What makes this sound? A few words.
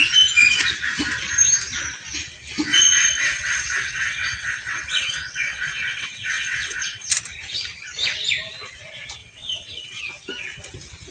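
bird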